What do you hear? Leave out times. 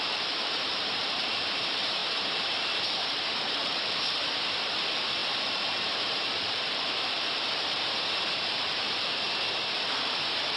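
Steady rushing machinery noise from a chocolate production line's conveyor belts and equipment running, with a faint high steady whine over it.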